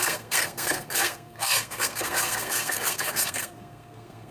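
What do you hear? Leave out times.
Wire balloon whisk mixing flour into wet banana batter in a large glazed ceramic bowl, the wires scraping and rubbing against the bowl in repeated strokes.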